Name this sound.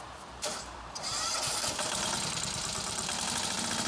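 feed crusher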